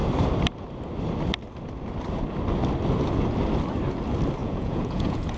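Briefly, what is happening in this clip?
Wind buffeting the microphone of a rider-mounted action camera on a fast downhill mountain bike run, over the rumble of tyres on a dirt trail. Frequent sharp knocks and rattles of the bike over rough ground.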